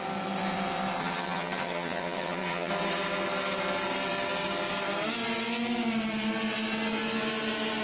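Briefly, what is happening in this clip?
DJI F550 hexacopter's six brushless motors and propellers buzzing steadily as it hovers and manoeuvres. The pitch dips and rises several times as the motors change speed to correct and move the craft.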